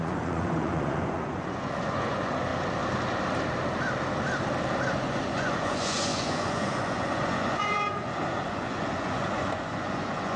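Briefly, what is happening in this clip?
Diesel engines of semi-trucks running as tractor-trailers move slowly past.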